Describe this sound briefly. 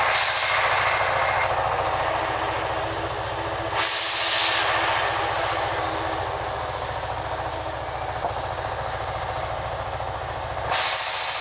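Sawmill band saw running and ripping a long slab of wood, a steady loud machine noise with a high hiss from the cut.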